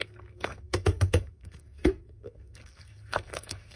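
Glossy pink slime being squeezed and pressed by hands, giving a run of sticky clicks and pops. A quick cluster comes about a second in, the loudest pop about two seconds in, and a few more near the end.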